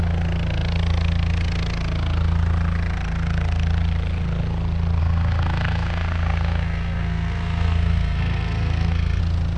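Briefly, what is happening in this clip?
Helicopter in flight.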